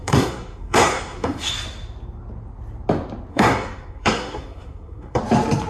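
Plastic trim piece on a Range Rover L405 rear bumper being pried at with a trim panel tool: about nine sharp, uneven clicks and snaps as its retaining clips are worked loose.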